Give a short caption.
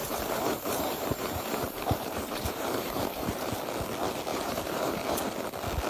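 Horse's hooves thudding irregularly on soft ground over a steady outdoor rush of noise.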